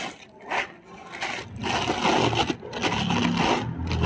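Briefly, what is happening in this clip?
Plastic packaging crinkling and rustling as a camera body is unwrapped by hand from a thin plastic bag, tissue paper and bubble wrap.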